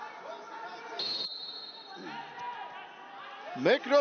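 A whistle blown once, a steady shrill tone held for about a second, over voices echoing in a large hall. A man's loud shout starts just before the end.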